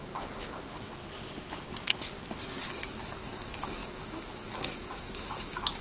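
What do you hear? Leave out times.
Puppies play-fighting, mouthing and gnawing at each other.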